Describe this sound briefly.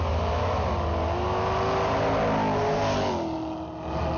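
Drag-racing cars on a nitrous run accelerating hard down the strip.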